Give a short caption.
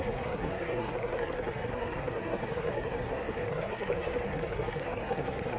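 Optare Versa single-deck bus heard from inside the cabin, its engine running with a steady drone and a constant hum.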